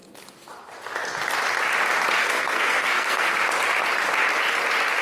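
Audience applauding: many hands clapping, building up about a second in and then holding steady.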